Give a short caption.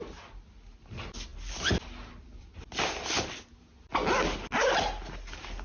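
Zippers and fabric of a Fjallraven Raven 20L backpack being handled in several short bursts as a laptop and a tablet are slid into it, with a couple of light knocks.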